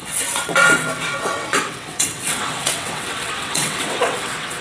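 A steel lid is lifted off a kadai of chicken curry and set down with a clank that rings briefly, then a metal spatula stirs and scrapes through the curry with a few clatters against the pan while the curry sizzles.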